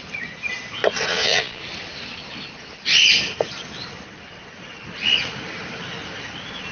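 Knife blade scraping and clicking against an unglazed clay plate while cutting soft gulab jamun: short rasping scrapes about one, three and five seconds in, with a couple of sharp clicks. Birds chirp faintly in the background.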